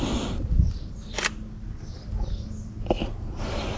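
Shutter of a Sony a6300 mirrorless camera clicking twice, about a second and a half apart, with faint birdsong behind.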